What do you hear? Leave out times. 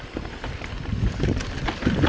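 Mountain bike riding down rough dirt singletrack: tyres rumbling over dirt and roots, with a steady stream of rattles and knocks from the bike.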